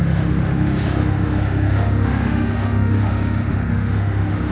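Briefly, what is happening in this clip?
River water lapping and washing over a stone shore edge, with wind and a steady low engine hum underneath.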